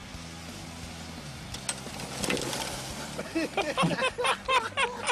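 Golf cart driving fast over bumpy grass toward the listener, with a low steady hum at first and a noisy swell as it comes close. About two-thirds of the way in, a rapid run of high, wavering squeals, about four or five a second, louder than the rest.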